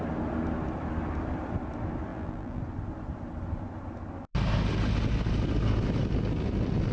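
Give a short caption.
Helicopter running steadily as it lifts off and flies low.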